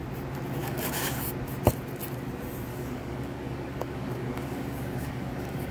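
Hands handling an eyeshadow palette box and cardboard packaging: soft rubbing and rustling, with one sharp click about two seconds in and a fainter click about four seconds in, over a steady low hum.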